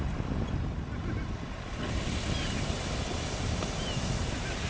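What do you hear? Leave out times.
Wind rumbling on the microphone over a steady wash of small waves on a shingle beach.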